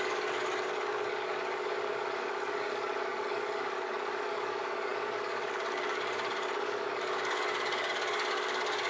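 Vertical milling machine running steadily while taking a light cut of about five thousandths across a cast iron casting, a constant whine over the noise of the cut.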